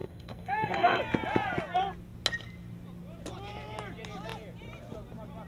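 Unintelligible shouting and calling of voices across a baseball field, loudest for about a second and a half near the start and again mid-way, with one sharp crack of a ball being hit or caught in between, over a steady low hum.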